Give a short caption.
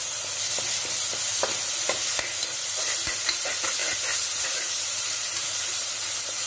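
Onions and ginger-garlic paste sizzling in oil in an aluminium pressure cooker while a ladle stirs them, with scattered clicks and knocks of the ladle against the pot.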